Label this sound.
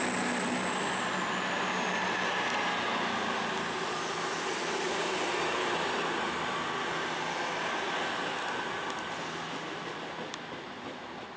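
diesel train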